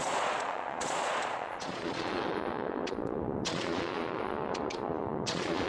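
AR-15 in 5.45x39 (Red Army Standard ammo) with a Sintercore Auxetik 3D-printed Inconel muzzle brake, firing a string of shots, roughly one every half second to a second. Each sharp crack is followed by a long rolling echo that runs into the next.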